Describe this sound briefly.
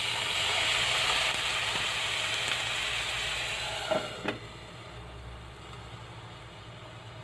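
A splash of water poured into the hot nonstick pan of frying gyoza hisses and sizzles loudly as it flashes to steam; this is the steaming stage of pan-fried dumplings.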